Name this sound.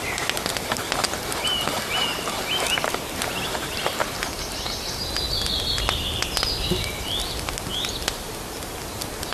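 bird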